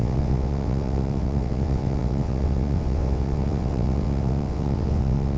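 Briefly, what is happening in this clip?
Cessna 172's piston engine and propeller running at reduced power, heard inside the cabin with steady airflow noise, through the last of the approach and the touchdown on grass.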